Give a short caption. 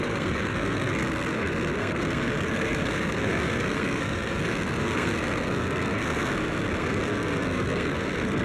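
Steady rushing roar of wind over the microphone and wheels rolling on asphalt while riding along a paved road, loud and even throughout with no engine note or rhythm.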